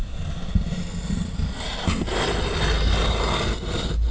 Sound effects > Human sounds and actions
Wood Scrape Floor
Dragging wooden picture frame on the floor, used to mimic sound of wooden cross. Recorded on AT2020 Condenser
drag, floor, scrape, wood